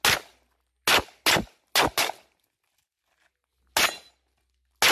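A 9mm 1911 pistol firing about eight shots: three quick pairs in the first two and a half seconds, then two single shots about a second apart near the end.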